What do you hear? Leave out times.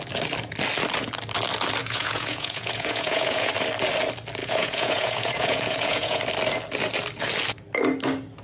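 Wrapped mini chocolate bars and candies poured into a glass jar: a long rattling, crinkling stream of plastic wrappers with many small clicks against the glass.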